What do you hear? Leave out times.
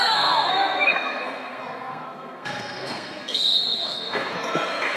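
Basketball game sounds on a hardwood gym floor: sneakers squeaking in short rising and falling squeals, and the ball bouncing, with voices from players and spectators underneath.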